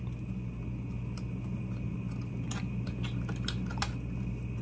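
Light clicks and taps of hands handling a disassembled oscilloscope's circuit boards and metal chassis, a handful of them about two and a half to three and a half seconds in, over a steady low hum.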